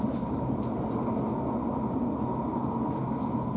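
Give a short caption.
Interior of a light-rail tram running along the track: steady wheel-and-rail rumble with an occasional click over the rails.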